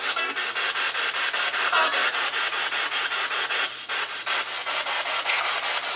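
Choppy radio static from an SB-7 spirit box sweeping through stations, layered with the Necrophonics app's white noise: a hiss that pulses about ten times a second.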